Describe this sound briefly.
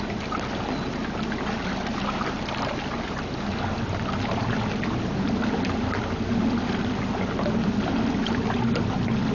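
Lake water lapping and trickling against a boat's hull.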